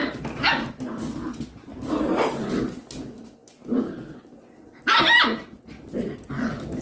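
Goldendoodle puppies barking and growling as they play-fight, in a string of short yaps. The loudest is a high-pitched yip about five seconds in.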